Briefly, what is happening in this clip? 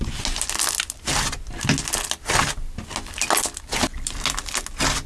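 Soft, poppy slime squished, folded and stretched by hand, giving irregular runs of small crackling pops and sticky tearing sounds.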